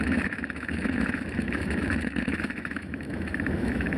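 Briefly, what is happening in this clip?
Mountain bike riding over a dirt track.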